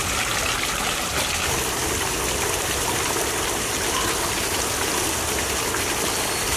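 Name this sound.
water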